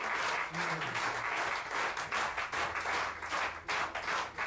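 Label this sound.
applause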